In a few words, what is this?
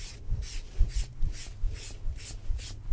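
foam brush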